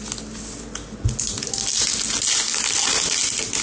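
A pack of soccer trading cards being handled and worked open by hand. About one and a half seconds in, a dense run of crinkling and fine clicking begins and goes on to the end.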